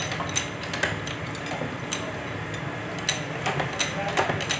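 Light, irregular metallic clinks and taps from a strip of sheet metal being set into the clamping beams of a homemade hydraulic sheet-metal bending press.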